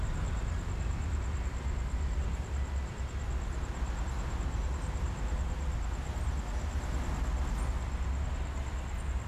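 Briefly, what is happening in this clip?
Express diesel railcar set's engines running with a steady low rumble as the train rolls slowly closer.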